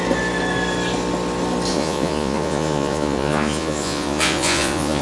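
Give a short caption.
Steady electrical hum with several overtones from a lit Firefly fluorescent tube light.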